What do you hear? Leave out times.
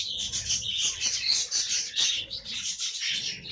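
A flock of budgerigars chattering and warbling continuously, with wings fluttering now and then as birds fly about.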